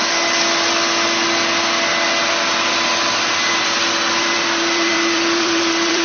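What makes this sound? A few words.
vacuum cleaner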